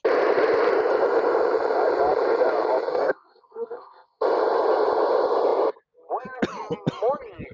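Kenwood TM-V7 FM transceiver's speaker receiving a weak station on a simplex channel: two bursts of loud hiss with a faint voice buried in them, each cutting in and off abruptly as the squelch opens and closes. A voice follows near the end.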